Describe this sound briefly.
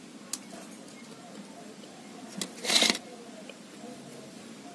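Stainless steel dishes being handled as food is served: a few light clinks.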